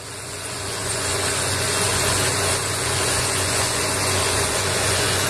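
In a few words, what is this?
deep frying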